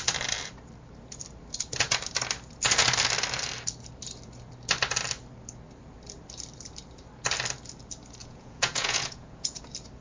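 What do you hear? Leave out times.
Loose plastic pieces of a V-Cube 4 puzzle cube clattering on a wooden table as they are scooped and pushed into a pile. The clicks come in repeated short bursts, with quieter gaps between them.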